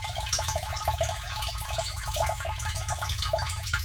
Luttons, UK - water butt filling ...
water butt filling ... dpa 4060s on pegs to Zoom H5 ... one water butt connected to another ...
Helperthorpe, Malton, UK, 23 September 2020, ~11:00